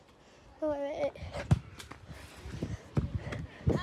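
A short voice sound about a second in, then scattered thumps and rustling: handling noise from a phone carried on the move, with footsteps.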